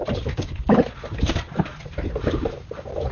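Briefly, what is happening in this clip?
Aluminum door frame being polished by hand with a pad and cloth: irregular rubbing and scratching of the cloth on the metal, with short clicks.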